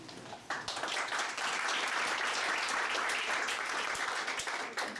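Audience applauding, starting about a second in and thinning out near the end.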